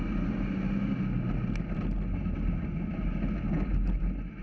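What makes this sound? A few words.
dune buggy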